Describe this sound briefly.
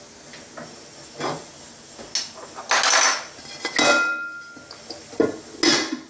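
Scattered knocks and clinks of kitchen dishes.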